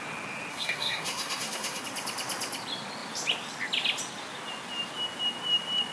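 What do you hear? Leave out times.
Several songbirds singing and calling in turn, short phrases and rapid trills.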